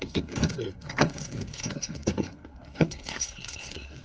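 Irregular clicks and light rattles, about six over a few seconds, over a low steady hum.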